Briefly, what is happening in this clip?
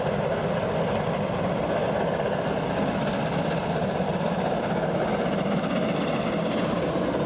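New Zealand Railways Ja class steam locomotive 1271 hauling its passenger carriages past.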